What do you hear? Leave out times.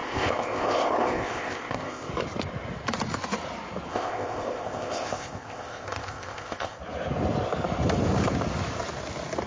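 Skateboard wheels rolling on smooth concrete, with many sharp clacks of the board hitting the ground on pops and landings.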